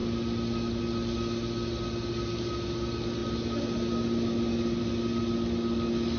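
Hydraulic scrap metal baler running under power: a steady, droning pump-and-motor hum with a constant whine while a hydraulic ram extends.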